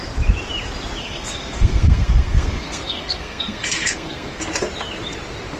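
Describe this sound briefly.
Small birds chirping faintly over quiet outdoor background noise.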